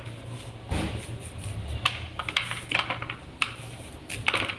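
A knife slicing kernels off an ear of sweet corn, giving irregular short scrapes and clicks as the blade cuts along the cob and loose kernels drop onto a plastic plate.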